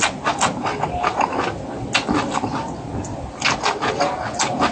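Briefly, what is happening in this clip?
Close-miked wet chewing and lip smacks from someone eating spicy fish curry by hand, heard as scattered soft clicks at an uneven pace.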